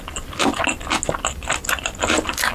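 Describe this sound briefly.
Close-miked eating of mantis shrimp: biting and chewing.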